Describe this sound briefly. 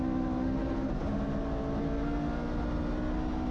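Rally car's Vauxhall 2.0-litre race engine at stage pace, its revs rising and falling with gear changes and braking.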